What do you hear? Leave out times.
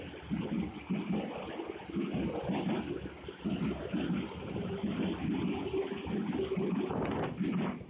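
Osaka Metro 66 series subway train departing and gathering speed.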